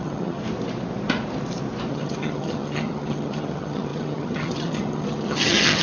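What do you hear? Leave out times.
Close-up handling of a nori-wrapped sushi roll over a plastic food tray: soft squishes, small clicks and rustles as the roll is held and pulled apart.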